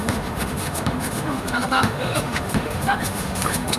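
Basketball game in play on an outdoor court: players' running footsteps and a basketball bouncing, heard as scattered short knocks, with brief shouts from players and onlookers around the middle.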